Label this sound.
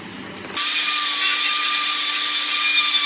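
die grinder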